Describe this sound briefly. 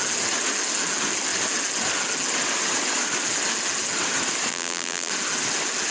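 Shallow river water running fast over rocks: a steady, even rush.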